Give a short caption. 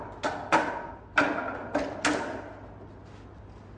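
Wing Chun wooden dummy being struck: forearms and palms knocking against its wooden arms and trunk in quick groups of sharp, ringing clacks with short pauses between the sequences.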